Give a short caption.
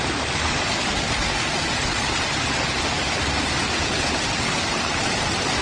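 A steady hiss of background noise.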